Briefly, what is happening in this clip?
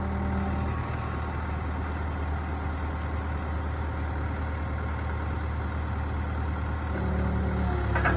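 Diesel engine of an ASEA GDA 63 forklift running, its engine note shifting several times as the forks are worked and lowered.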